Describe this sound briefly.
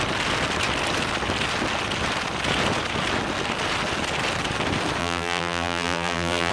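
Wind rushing over a bike-mounted camera's microphone, with tyre and road noise, as a road bike races.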